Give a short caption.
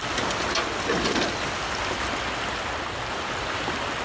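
Steady rush of fast-flowing river current.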